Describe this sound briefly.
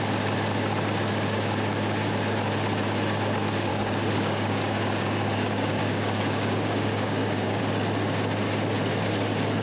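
International Harvester 856 tractor pulling a PTO-driven New Holland 36 forage chopper through alfalfa, the engine and chopper running steadily under load while cutting and blowing crop into the wagon. A constant low hum with an even rushing noise over it.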